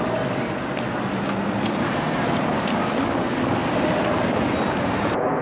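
Steady outdoor vehicle and engine noise with a few faint clicks. Near the end the sound abruptly turns duller, losing its high end.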